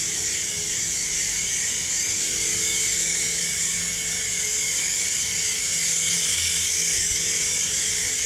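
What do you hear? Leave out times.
Small electric motors and rotor blades of a Revell Roxter toy RC helicopter whirring steadily in flight.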